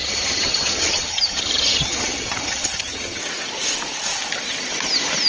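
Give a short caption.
Footsteps through dry grass and sandy ground.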